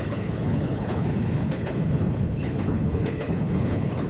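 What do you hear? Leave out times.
Double-stack container freight cars rolling past close by: a steady, loud rumble of steel wheels on rail, with clicks from the wheels throughout.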